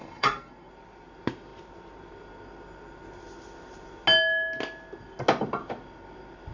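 Light knocks and clicks of a bowl and kitchen things being handled. About halfway through comes one short ringing clink, followed by a cluster of light knocks.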